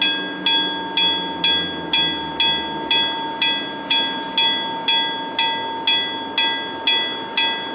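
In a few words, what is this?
crossing bell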